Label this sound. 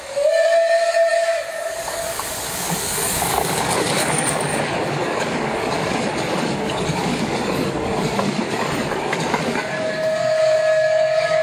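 steam locomotive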